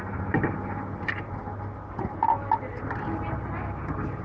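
A few sharp clicks and knocks as a plastic drink bottle is handled and pushed into the round intake of a reverse vending machine, over a steady low hum.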